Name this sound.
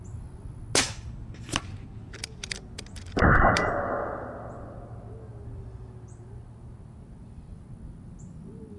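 air rifle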